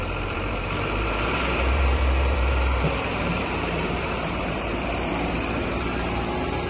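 Farmtrac 60 Powermax tractor's diesel engine running close by, with a deep rumble that swells about one and a half seconds in and eases off a second later.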